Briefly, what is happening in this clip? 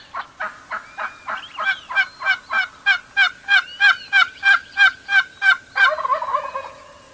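Gould's wild turkey gobbling several times, each gobble a short burst.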